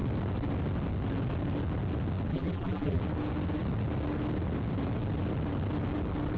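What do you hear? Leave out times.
Offshore racing powerboat's engines running flat out at steady speed: a loud, unbroken drone with a held engine note that wavers slightly, mixed with rushing wind and water noise.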